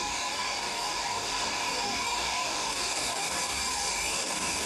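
Steady hiss of steam escaping from a standing metre-gauge steam tank locomotive.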